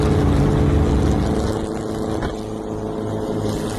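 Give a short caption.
Classic Volkswagen Beetle's engine running as the car drives along, with road and wind noise.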